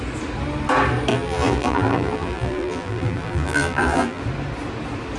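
Hard objects clattering and clinking together, like dishes or metal ware being handled: one sharp clatter about half a second in, a run of lighter clinks after it, and another short cluster of clinks near the middle.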